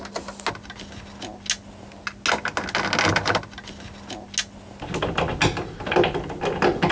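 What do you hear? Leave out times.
A 7mm socket driver unscrewing the screws that hold a tumble dryer's metal top panel, heard as three short runs of quick clicking and rattling.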